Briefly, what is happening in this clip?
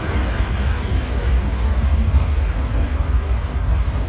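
Twin-engine Airbus A320-family airliner on its take-off run: the engine whine climbs steeply in pitch as the engines spool up to take-off thrust.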